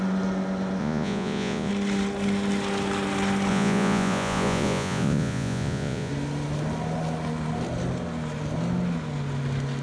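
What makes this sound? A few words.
outboard motor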